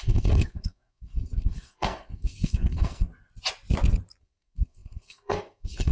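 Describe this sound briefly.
Burpees on a hard concrete floor.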